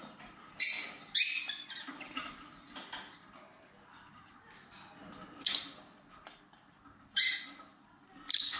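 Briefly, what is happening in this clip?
Rosy-faced lovebirds calling: about seven short, shrill, high-pitched chirps at irregular intervals, some coming in close pairs.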